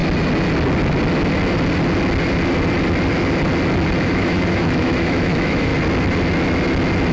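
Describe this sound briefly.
Syma X5C-1 quadcopter's four small brushed motors and propellers buzzing loudly and steadily as it takes off and flies, heard through its onboard camera's microphone.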